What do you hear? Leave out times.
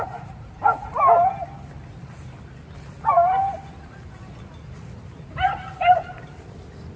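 Hunting beagles baying in pursuit.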